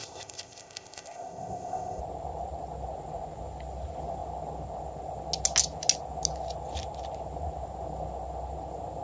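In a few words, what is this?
plastic toy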